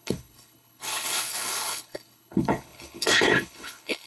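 Workbench handling noises: a knock, about a second of hissing, then a few knocks and a loud clatter with a slight metallic ring as an aerosol can is picked up.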